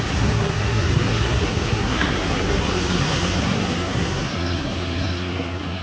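Steady road traffic noise from passing vehicles, a low engine rumble with hiss above it, easing a little near the end. A faint click sounds about two seconds in.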